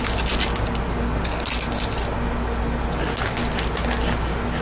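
A crisp chip being bitten and chewed close to the microphone: dry crunches in bursts, the loudest about one and a half seconds in, with a fainter run of crunches near the end.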